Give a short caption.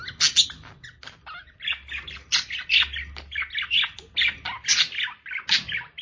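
Budgerigars chattering during courtship: a fast, unbroken stream of short chirps and squawks.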